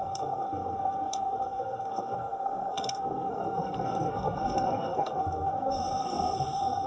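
Underwater ambience beneath a moored liveaboard dive boat: a steady mid-pitched hum over a low rumble, with scattered sharp clicks and crackles.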